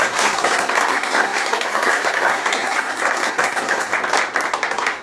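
Small audience applauding, a dense patter of many hands clapping that dies away near the end.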